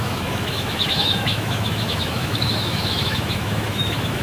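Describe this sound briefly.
Birds calling.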